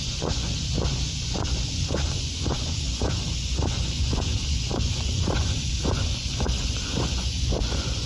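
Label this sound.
footsteps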